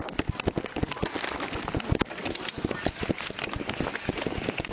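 Handling noise from an Axon Body 2 body-worn camera jostled hard against clothing and bodies during a physical struggle: dense crackling and knocking, many sharp clicks a second.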